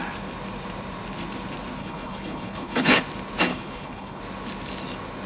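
Table knife sawing through a seared pork steak held with a fork on a plate: faint rubbing scrapes, with two louder clicks of the cutlery against the plate a little past halfway, about half a second apart.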